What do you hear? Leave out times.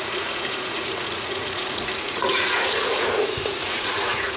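Mutton korma sizzling in ghee in a nonstick pot as it is fried down, the yogurt liquid cooked off and the ghee separating.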